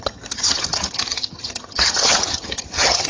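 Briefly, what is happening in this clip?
Foil wrapper of a Panini Select football card pack being torn open and crinkled by hand.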